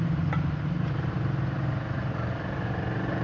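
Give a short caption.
An engine running.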